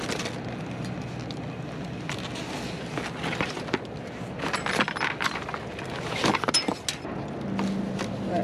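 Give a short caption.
Rummaging in a metal dumpster.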